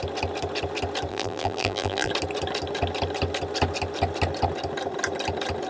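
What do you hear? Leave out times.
Domestic sewing machine stitching continuously at speed during free-motion quilting, the needle striking in a rapid even rhythm.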